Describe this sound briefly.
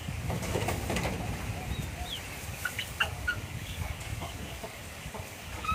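Chickens clucking.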